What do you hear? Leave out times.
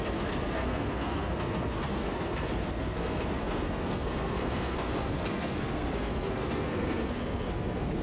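New York City subway train on the elevated J/Z line running steadily, a continuous rumble of wheels on the rails with scattered sharp clicks and clatter over the rail joints.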